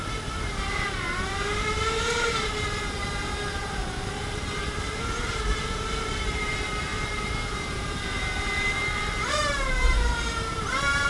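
Hobbyking Color 250 racing quadcopter's electric motors and propellers whining steadily in flight. The pitch dips and rises as the throttle changes, most sharply about nine and a half seconds in and again just after.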